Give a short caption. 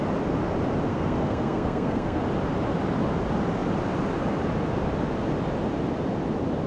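Pacific surf washing in over a flat sandy beach: a continuous rush of breaking waves and foam, with a low rumble of wind on the microphone.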